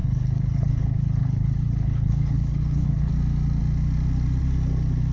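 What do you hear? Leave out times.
Motorcycle engine running steadily while the bike rides slowly over a rough dirt road.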